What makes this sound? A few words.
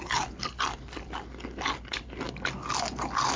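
chewing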